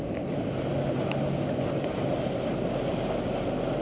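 Small motorboat under way: a steady rush of wind and water past the microphone with the outboard motor's drone beneath it.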